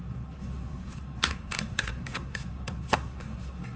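Tarot cards being handled: a quick run of about eight sharp clicks and snaps of card against card as a card is drawn from the deck and laid down, over a steady low background hum.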